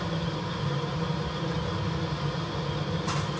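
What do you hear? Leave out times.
Kitchen tableware sounds over a steady low hum.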